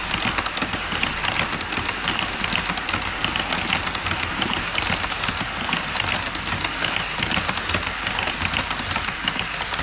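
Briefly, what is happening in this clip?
HO-scale model trains running on sectional track: a dense, rapid clicking of wheels over the rail joints.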